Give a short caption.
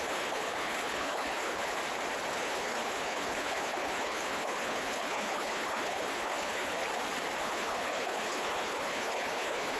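Soft, steady rushing of flowing water, like a gentle stream, playing as a calm ambience bed with no changes or distinct events.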